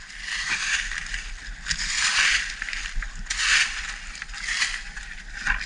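A long-handled hoe chopping and scraping into soil and dry leaf litter: a series of rough, crunching strokes, about one a second.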